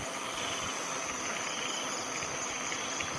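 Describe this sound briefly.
Steady chorus of insects such as crickets, over the faint rolling noise of a mountain bike's tyres on a paved road.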